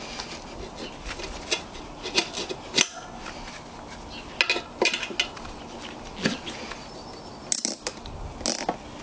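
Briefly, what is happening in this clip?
MotoZipps tire-bead straps, oversized zip ties, being cinched tight around a motorcycle tire to squeeze the beads together: irregular spurts of ratcheting clicks and rasps, mixed with scattered clicks of hands handling the straps and tire.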